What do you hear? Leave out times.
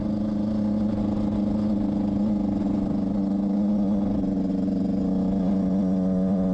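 Beta RR 50's small two-stroke engine under way, heard from on the bike.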